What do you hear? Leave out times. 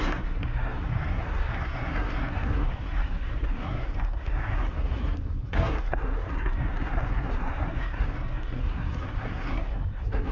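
Mountain bike ridden fast over a rough dirt trail, heard from a camera on the bike or rider: a steady, loud wind rumble on the microphone, with tyre noise and frequent knocks and rattles from the bike over bumps.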